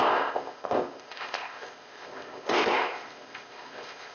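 Plastic retaining clips along the top edge of a Honda Odyssey's rear bumper cover snapping loose as the cover is pulled outward: three sharp snaps, the loudest about two and a half seconds in.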